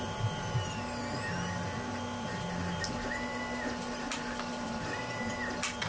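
A 3D printer running: its stepper motors hum at pitches that switch on and off and glide up and down as the head moves. Several sharp small clicks of clamps being handled come over it.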